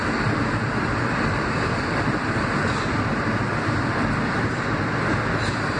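R160 subway train running through the tunnel, a steady rumble and rail noise heard from inside the front car.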